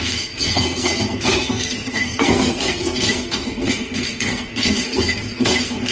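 Wooden spatula stirring and scraping whole spices (cumin, coriander seeds, cloves, cardamom, cinnamon and a dried red chilli) around a dry kadhai as they dry-roast, in a run of short scrapes and rattles.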